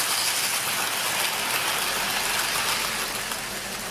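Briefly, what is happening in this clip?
Model trains running on track, wheels rolling and clattering over the rails.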